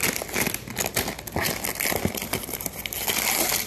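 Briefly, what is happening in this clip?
Packaging of a perfume box being crinkled and torn open.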